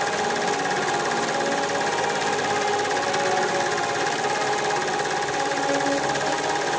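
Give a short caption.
A steady mechanical whirring and rattling that holds an even level throughout.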